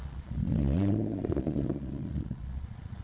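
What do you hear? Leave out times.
Sports-car engines with aftermarket exhausts revved while parked: a low idle.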